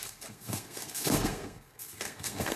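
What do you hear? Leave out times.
Cardboard shipping case being opened by hand.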